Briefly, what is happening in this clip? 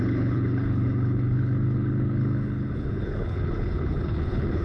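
Harley-Davidson V-twin motorcycle engine running at road speed, heard from on the bike.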